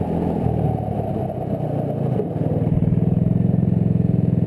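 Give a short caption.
Engine of a 120-class youth racing snowmobile under way.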